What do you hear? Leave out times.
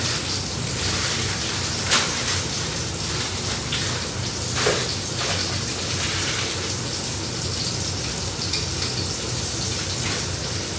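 Food sizzling steadily in a hot frying pan, with scattered light clinks and knocks of kitchen utensils.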